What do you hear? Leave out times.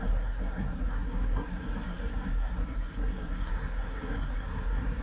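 Wind noise on a GoPro's microphone over the steady rush and splash of water along the hull of a VJ12 (Vaucluse Junior) sailing dinghy running fast under spinnaker.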